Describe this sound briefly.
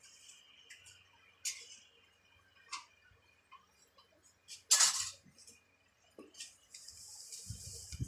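Short, scattered scrapes and clicks of the plastic casing of a top-loading washing machine being handled during a repair.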